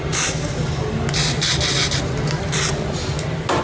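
A spray bottle hissing in three short bursts, the middle one longest. Near the end comes a single sharp click, the loudest sound.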